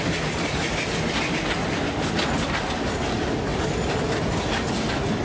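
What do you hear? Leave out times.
Coaches of a 760 mm narrow-gauge steam train running along the track, heard close up from a carriage window: a steady rumble of wheels on rail with irregular clicks over rail joints.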